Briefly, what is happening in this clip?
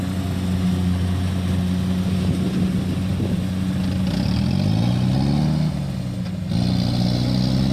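Kubota DC-70 combine harvester's diesel engine running under load as the tracked machine works through sticky paddy mud.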